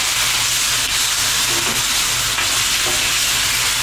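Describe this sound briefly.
Crab with ginger and scallions sizzling as it is stir-fried in a hot wok: a steady frying hiss, with a few faint clinks and a steady low hum underneath.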